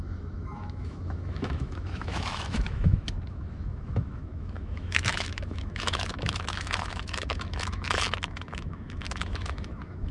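Crinkling, crackling rustles close to the microphone, coming thick and fast from about five seconds in, over a steady low rumble.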